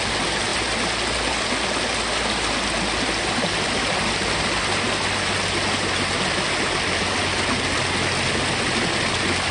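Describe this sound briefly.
Small waterfall cascading over mossy rocks: a steady, loud rush and splash of water.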